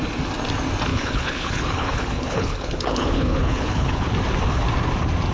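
Wind buffeting the camera's microphone over the rolling noise of a 2021 Giant Trance X mountain bike's tyres on a dirt fire road, with one sharp rattle about three seconds in.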